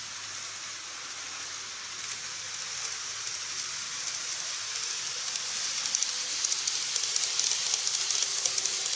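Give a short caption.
N-gauge model train running on plastic viaduct track.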